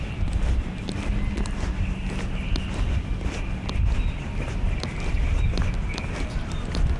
Kota Bharu, Kelantan, Malaysia - Walk to Friday Bird Singing Contest
Excerpts from a walk along Jl Kebun Sultan and Jl Sri Cemerlang to the park where weekly Bird Singing Contests are held